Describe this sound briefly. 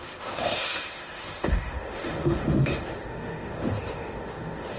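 Hands rummaging in a clear plastic box and unpacking it.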